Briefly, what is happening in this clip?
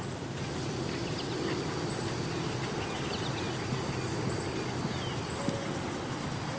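Outdoor ambience: a steady low rumble.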